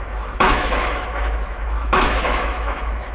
Russia, Severodvinsk - construction of buildings, the installation of piles
construction of buildings, the installation of piles
стройка, забивка сваи
recorded on zoom h4n + roland cs-10em (binaural recording)
4 January 2013